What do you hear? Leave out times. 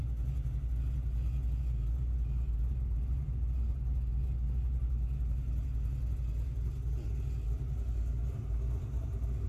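Blue Print Engines 400 small-block Chevy V8 idling steadily through a Pypes 3-inch exhaust, a deep even rumble.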